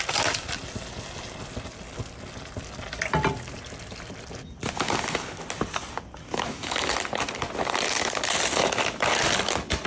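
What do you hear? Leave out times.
Cooking sounds.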